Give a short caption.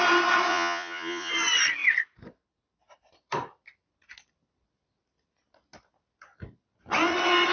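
Cordless inline electric screwdriver driving wood screws.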